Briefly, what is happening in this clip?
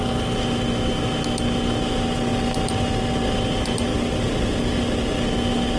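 Steady electrical hum of a few held tones.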